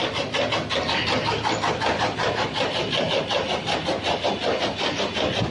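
A small motor running steadily with a low hum and a quick, even pulsing.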